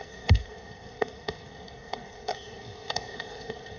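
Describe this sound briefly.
Scattered drops tapping irregularly on a nylon tarp overhead.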